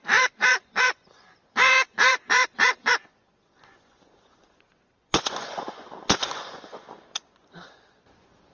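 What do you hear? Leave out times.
Wooden duck call blown in long series of hen-mallard quacks (the 'осадка' landing call), eight runs of three to eight quacks each, to turn passing drakes.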